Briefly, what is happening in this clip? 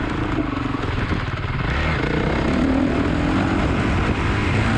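Motocross dirt bikes racing, engines revving hard, their pitch climbing and dropping back again and again.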